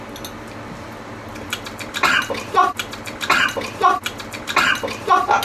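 A person's short, breathy vocal bursts, about six of them coming in pairs, starting about one and a half seconds in after a stretch of faint room hiss.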